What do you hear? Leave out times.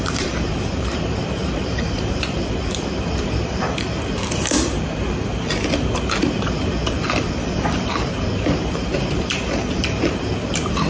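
A person eating with her fingers: quiet chewing and small mouth clicks.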